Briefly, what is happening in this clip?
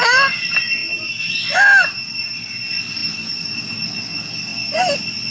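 Three short, high-pitched calls from a long-tailed macaque.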